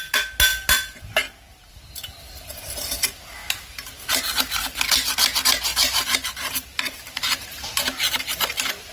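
Steel screwdriver scraping carbon deposits out of a two-stroke three-wheeler's exhaust pipe and silencer, metal grating on metal in rapid strokes. A few sharp, ringing metallic taps come in the first second, and after a short lull the scraping builds into a dense run of strokes.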